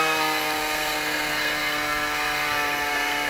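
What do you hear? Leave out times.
Tuned two-stroke MBK 51 moped engine running under way.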